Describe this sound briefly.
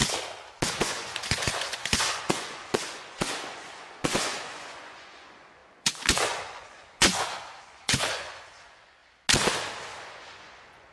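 Aerial firework shells fired from mortar tubes at close range and bursting overhead: a rapid, uneven run of sharp bangs, often two or three close together, each trailing off.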